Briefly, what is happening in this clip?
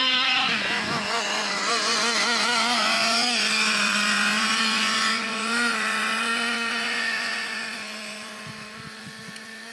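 Traxxas Revo 3.3's small two-stroke nitro engine revving up and down as the truck splashes through a shallow stream.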